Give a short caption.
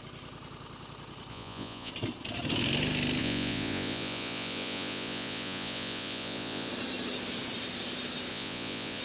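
Portable bandsaw mill running, its blade sawing lengthwise through a willow log.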